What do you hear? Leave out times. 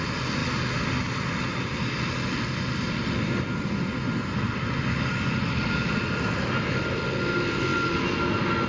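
Jet airliner's engines running steadily as it taxis on the ground, a continuous rushing noise.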